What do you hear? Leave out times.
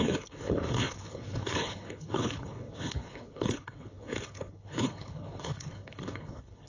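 Crumbly white boiled brick being crushed by a gloved hand: a dense, irregular run of dry crunching and crackling as chunks break and crumble into powder, with louder bursts of crunching now and then.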